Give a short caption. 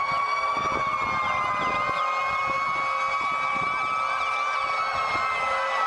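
Several fire truck sirens sounding at once and overlapping: long wailing tones that drift slowly up and down in pitch, with quicker warbling sirens on top.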